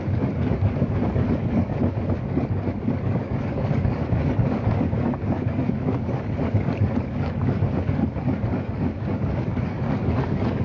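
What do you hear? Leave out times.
Primary jaw crusher running, a steady low rumble with dense, irregular knocking and cracking of stone being broken.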